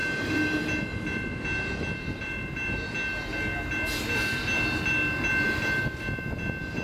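Double-stack intermodal freight train rolling past close by: a continuous rumble of steel wheels on rail. A steady high-pitched squeal sits over it throughout.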